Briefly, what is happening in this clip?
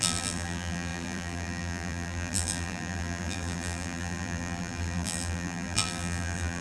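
A metal spatula clinks and taps against a frying pan and plate at irregular intervals as small pancakes are lifted out and stacked, over a steady low hum.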